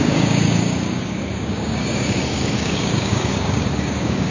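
Large bus diesel engine running close by, its low hum strongest in the first second, then fading into a steadier mix of engine and traffic noise after about a second and a half.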